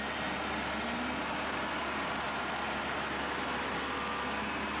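Kubota DC70 combine harvester's diesel engine running steadily.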